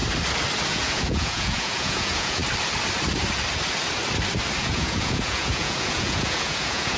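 Heavy rain falling steadily, a dense even hiss, with irregular short low thumps against the microphone, the loudest about a second in.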